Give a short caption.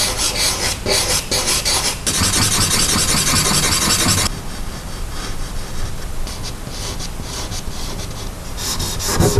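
Charcoal scratching and rubbing on medium-surface drawing paper, in spells of quick strokes with pauses between them.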